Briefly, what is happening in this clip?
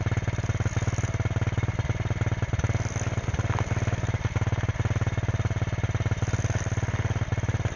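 Motorcycle engine running steadily, driving the rear wheel spinning on its stand while corn cobs are pressed against the tyre to strip the kernels. A few faint clicks sound over the steady hum.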